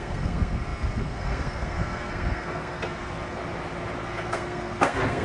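Kintetsu 1233 series electric train heard from inside the car as it slows for a station: the rumble of wheels on rail under a steady whine from its Hitachi GTO inverter. About five seconds in comes a sharp clack, followed by a few lighter clicks.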